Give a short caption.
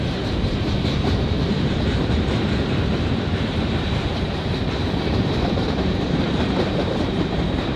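A freight train of hooded steel coil cars and covered hoppers rolling along the rails.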